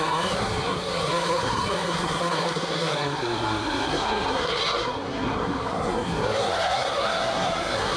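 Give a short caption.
Mini quadcopter's motors and propellers whining steadily, recorded from its onboard camera.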